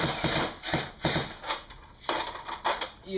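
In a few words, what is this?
toy gun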